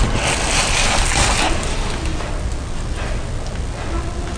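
Stainless steel cutlery handled in its cardboard box, a fork lifted out: a few faint knocks and one sharp click about one and a half seconds in.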